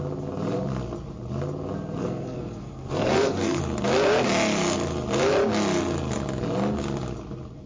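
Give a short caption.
A heavy vehicle's engine running with a steady low rumble.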